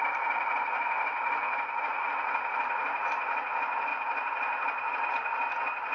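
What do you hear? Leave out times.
Class 40 diesel sound from a Legomanbiffo DCC sound decoder, played through a pair of 27mm speakers in a Bachmann model locomotive: the English Electric engine running under power with its turbocharger whistle, a whine that rises slowly in pitch.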